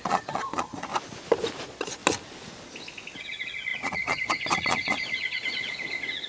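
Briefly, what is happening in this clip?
Palette knife dabbing and scraping oil paint onto a stretched canvas, a run of short taps and scrapes. Birds call in several trilling phrases in the background.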